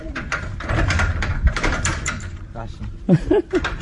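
People's voices in low talk, with a few light metal clicks as a hand works a padlock on a barred steel cell door. A short voiced sound, like a laugh, comes about three and a half seconds in.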